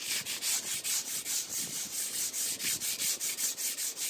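Sandpaper scrubbed by hand over a rusty chrome exhaust tip, a scratchy rubbing in quick, even strokes of about five a second, taking the rust off the chrome.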